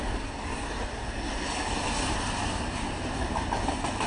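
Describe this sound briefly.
BNSF double-stack intermodal freight train passing close by: a steady, loud rumble and clatter of steel wheels on the rails as the loaded well cars roll past.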